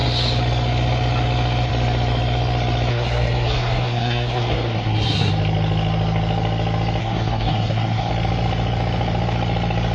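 Excavator diesel engine idling steadily; its note steps up slightly about four and a half seconds in.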